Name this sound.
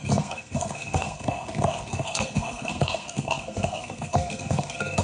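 spoon stirring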